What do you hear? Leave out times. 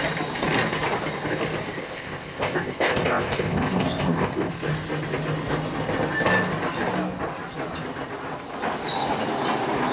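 Open toastrack electric tram running past on its rails.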